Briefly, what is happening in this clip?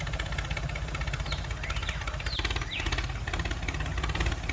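Engine idling with a steady, fast, even chug.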